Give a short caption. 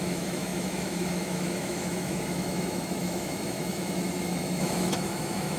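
Steady mechanical drone with a strong low hum and a faint high whine, changing abruptly in character several times.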